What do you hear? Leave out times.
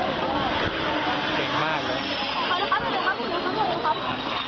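Saab JAS 39 Gripen's Volvo RM12 jet engine running on the runway.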